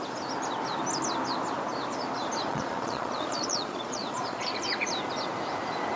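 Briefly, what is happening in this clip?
Small birds twittering in quick, short chirps over a steady outdoor noise that carries the running sound of an approaching JR Shikoku 8000 series electric limited-express train.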